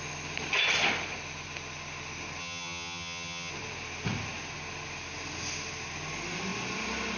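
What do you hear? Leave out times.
Diesel engine of an Iveco ACCO side-loader garbage truck approaching and growing steadily louder, its note rising and falling as it comes up the street.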